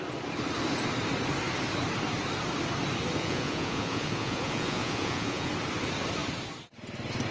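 Steady city street traffic, mostly motorbikes and scooters with some cars, a continuous hum of engines and tyres. It breaks off abruptly for a moment near the end.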